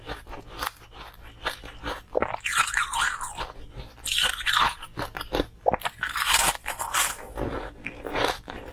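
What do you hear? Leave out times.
Hard ice being bitten and crunched between the teeth, close to the microphone.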